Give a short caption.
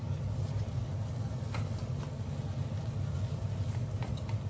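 Fried rice stir-frying in a nonstick wok: steady sizzling, with the wooden spatula scraping and tapping against the pan in frequent short clicks, over a steady low hum.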